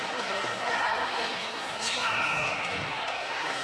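Many overlapping voices of a karate class practising in pairs, echoing in a large gym hall, with a sharp impact about two seconds in.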